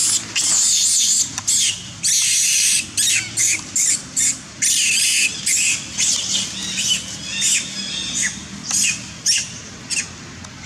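Long-tailed macaque screaming: a run of loud, high-pitched shrieks, long ones at first and then shorter and more spaced, growing weaker in the last couple of seconds.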